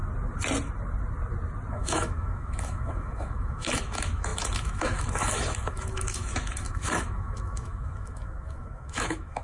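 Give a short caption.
Hands pressing and kneading thick white slime studded with pink beads: crackling and squishing, with many sharp clicks and pops scattered throughout.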